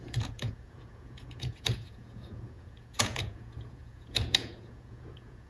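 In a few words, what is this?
turnout switch machine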